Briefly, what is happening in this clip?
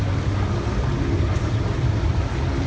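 Steady rushing noise of wind buffeting the microphone over a running creek.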